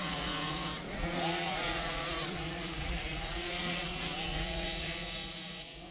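Several small kids' motocross bikes riding past on a dirt track, their engines overlapping and revving up and down between gears. The sound fades near the end.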